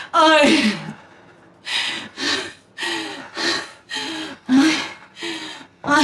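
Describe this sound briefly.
A woman sobbing and gasping in distress.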